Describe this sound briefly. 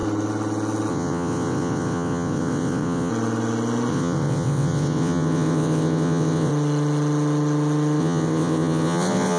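Toyota Supra MkIV's 2000-horsepower engine idling with a few short blips of the throttle.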